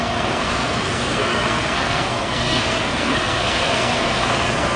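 Helium gas venting through the roof quench vent of a quenched 4.7 T Varian superconducting magnet: a steady rushing noise as the magnet's liquid helium boils off.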